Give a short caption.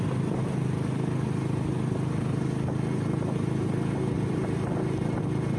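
Small vehicle engine running steadily at an even pace, heard from on board while moving.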